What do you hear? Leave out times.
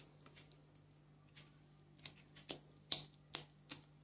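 Irregular wet clicks and squelches of hands squeezing and pressing soft lumps of fresh homemade butter over a bowl of ice water, with drips falling back into the water.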